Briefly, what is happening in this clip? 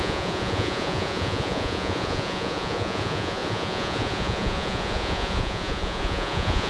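Ocean surf from a typhoon swell breaking steadily, a continuous wash of waves.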